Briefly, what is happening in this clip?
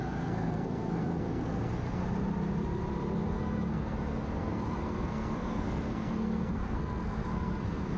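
Rental go-kart's motor running at speed, heard from on board, its pitch rising and falling again and again as the kart accelerates down the straights and slows into the corners.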